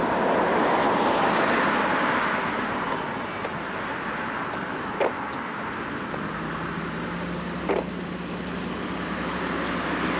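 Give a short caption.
Road traffic.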